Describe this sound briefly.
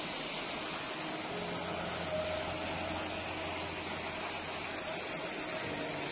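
Paddlewheel aerator in a tarpaulin shrimp pond running steadily, its motor humming under the constant splashing and rush of water from the churning paddles as it oxygenates the water.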